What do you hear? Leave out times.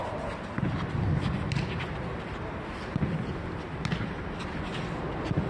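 A jokgu ball being kicked and bouncing on the court: a series of sharp, irregular thuds over a steady background hiss.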